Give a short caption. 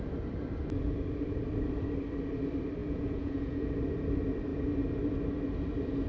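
Vehicle driving at a steady pace.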